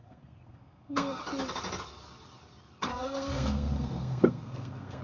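A car nearby: two sudden loud stretches of noise, the first about a second in and the second about three seconds in with a low rumble under it.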